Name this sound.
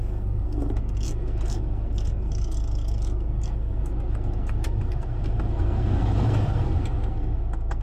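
car buttons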